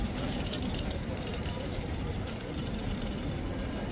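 Busy street ambience: a crowd's voices chattering over a steady low rumble of traffic.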